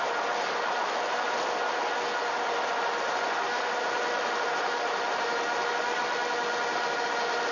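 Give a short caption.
DJI Spark quadcopter's motors and propellers running in steady flight, a constant whine of several steady tones with a hiss over it. It is heard from a camera strapped directly under the drone.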